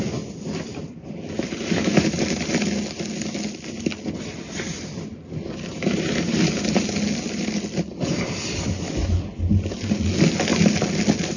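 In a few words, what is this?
powder reforms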